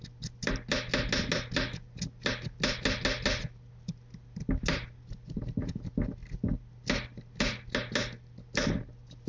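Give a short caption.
A carrot being peeled against a plastic cutting board.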